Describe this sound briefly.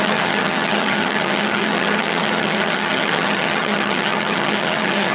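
A TRS-80 Model 16B computer running: a steady low hum over an even hiss of cooling-fan noise.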